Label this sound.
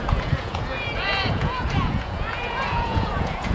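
softball game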